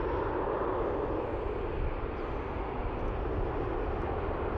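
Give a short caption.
Airbus A320-232 climbing out after takeoff, its twin IAE V2500 turbofans giving a steady jet roar with a deep rumble.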